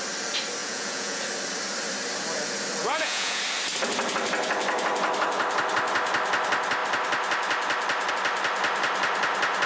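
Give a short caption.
1880 Allen portable pneumatic riveter driving a red-hot 3/4-inch rivet into a boiler smokebox seam.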